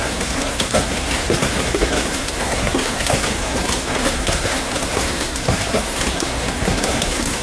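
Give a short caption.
Steady rain falling and pattering on hard surfaces, with many small drop ticks.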